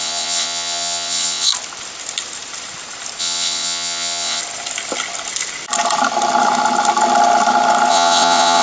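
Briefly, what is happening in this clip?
Underwater ambience picked up by a diving camera: a continuous faint crackle of fine ticks.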